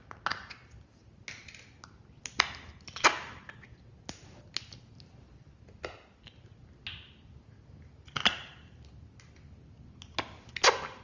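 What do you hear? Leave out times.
Small plastic slime tubs being handled and their snap-on lids prised open: a string of about a dozen sharp plastic clicks and pops at irregular intervals.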